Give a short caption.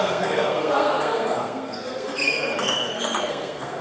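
Table tennis balls striking paddles and tables, many short ticks from several matches in play at once, over a steady murmur of voices in a large hall.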